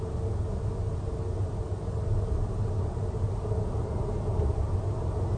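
Steady low rumble of idling engines in stopped traffic, picked up by a dashcam inside the car's cabin.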